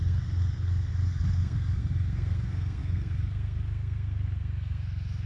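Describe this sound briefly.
Wind buffeting the phone's microphone: a steady low rumble that flutters in strength.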